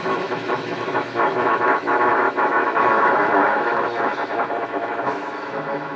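Dense, harsh wall of overlapping trumpet tones, many pitches sounding at once with a noisy edge, swelling louder in the middle.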